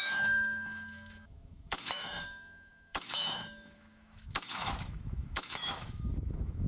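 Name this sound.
rifle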